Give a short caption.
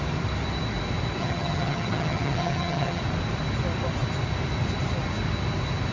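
Steady rushing cockpit noise of a private jet in cruise, heaviest in the low end.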